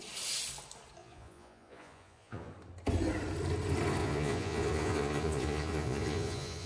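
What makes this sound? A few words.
flush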